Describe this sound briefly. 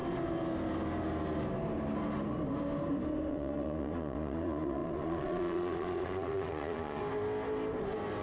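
Stock car's V8 engine at racing speed, heard from a camera on board the car.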